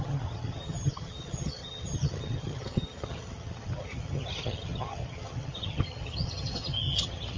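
Wind rumbling on the microphone, with small birds chirping faintly now and then.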